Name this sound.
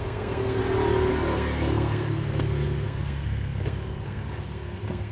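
vehicle engine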